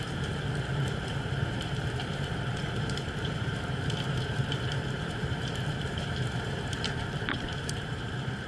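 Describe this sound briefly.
Ambient sound recorded underwater.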